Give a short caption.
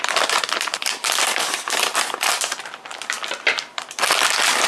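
Crinkly plastic candy-kit wrapper crackling as it is handled and opened, in three long bouts.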